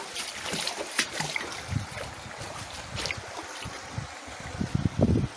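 A shallow stream running over stones, a steady hiss, with irregular gusts of wind buffeting the microphone that grow stronger near the end.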